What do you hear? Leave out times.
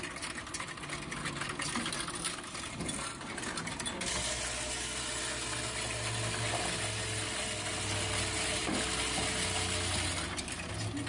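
Bank coin-counting machine at work.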